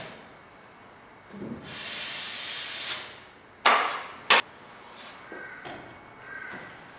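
Steel drywall knife scraping base compound along a ceiling corner bead in a long hissing stroke. Two quick, loud scrapes follow as the blade is wiped on the hawk, and then fainter knife strokes.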